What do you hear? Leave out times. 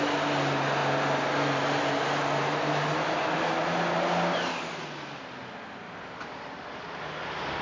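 Pro Stock pulling tractor's turbocharged diesel engine running flat out under load while dragging the weight sled.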